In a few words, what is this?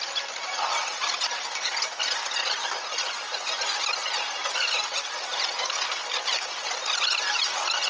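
poker chips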